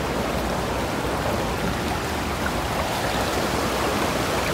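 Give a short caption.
Shallow stream trickling over pebbles, a steady even rush of water.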